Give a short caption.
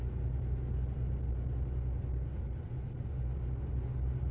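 A lorry's engine and road noise heard inside the cab while driving along, a steady low drone.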